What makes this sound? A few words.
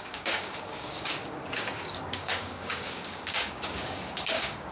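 footsteps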